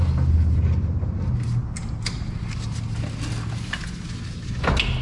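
Scattered light clicks and taps of hand tools and metal parts being handled at a truck's front brake caliper and hub, over a low steady hum. A sharper click comes about four and a half seconds in and a louder one near the end.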